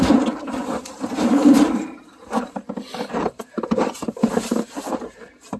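A stainless steel barbecue grill being shoved and dragged into place: rubbing and scraping for about two seconds, then a run of irregular knocks and clunks.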